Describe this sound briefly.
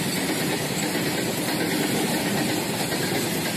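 Long rake of BCNHL covered freight wagons rolling past on the rails: a loud, steady rumble and clatter of steel wheels on track.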